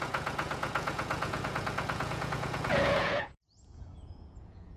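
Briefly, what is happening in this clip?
Tractor engine running with a steady, even chugging.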